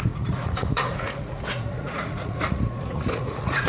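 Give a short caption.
A steady low hum with a few clicks.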